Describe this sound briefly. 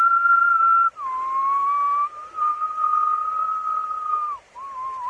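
A man whistling long held notes: one steady high note.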